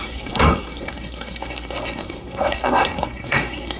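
Thick berbere stew sauce simmering in a pot, bubbles bursting through it with soft plops, a few louder ones about half a second in and near the end, while a wooden spoon stirs through it.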